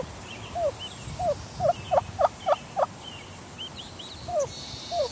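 Wild turkey hen calling with a string of about ten short, downward-sliding clucks. A run of four louder, sharper ones comes in quick succession a little after two seconds in.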